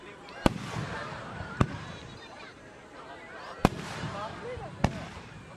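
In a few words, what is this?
fireworks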